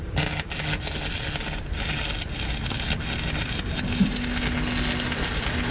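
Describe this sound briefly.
Stick arc welding on a truck's rear axle spindle. It starts with a few short sputters as the electrode strikes the arc.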